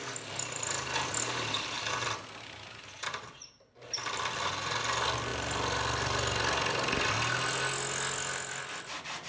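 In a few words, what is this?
jigsaw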